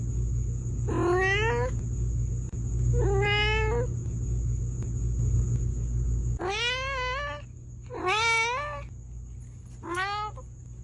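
A cat meowing six times, each meow short and bending in pitch, spaced a second and a half to three seconds apart, over a low background hum that drops away about halfway through.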